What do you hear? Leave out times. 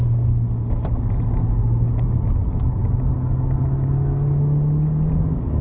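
Renault Sport Clio 182's 2.0-litre four-cylinder engine heard from inside the cabin while being driven hard on track.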